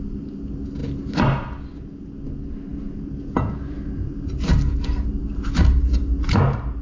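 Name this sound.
knife chopping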